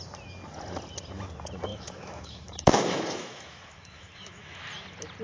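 A single rifle shot about two and a half seconds in, sharp and loud, followed by an echo dying away over about a second.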